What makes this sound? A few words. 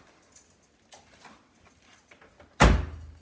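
car door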